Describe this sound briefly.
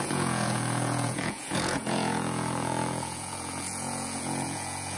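Ryobi jigsaw running, its blade cutting a round hole through 3/4-inch plywood.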